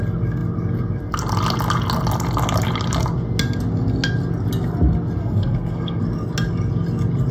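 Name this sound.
spoon in glass bowl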